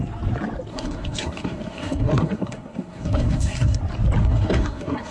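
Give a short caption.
Scattered light knocks and clicks of fishing gear and a gaff being handled aboard a small inflatable boat, over a faint low rumble of water and wind.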